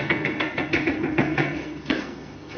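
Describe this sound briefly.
Floor tiles being set in mortar by hand: scattered knocks and clinks of tile on tile and on the floor.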